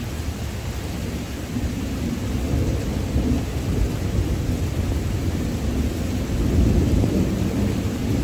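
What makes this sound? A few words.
thunder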